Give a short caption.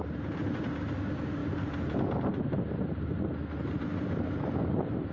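Fishing boat under way at sea: the engine drones steadily beneath the rush of waves and spray along the hull, with wind buffeting the microphone.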